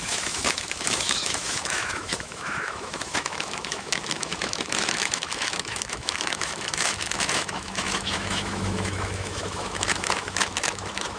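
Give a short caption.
A flock of gulls flapping and calling over a crowd of carp thrashing at the surface for thrown shrimp crackers, while a plastic snack bag crinkles. The sound is a dense crackle of splashes, wingbeats and rustling.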